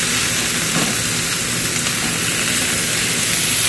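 Skirt-steak and vegetable shish kabobs sizzling steadily on a hot grill grate over charcoal.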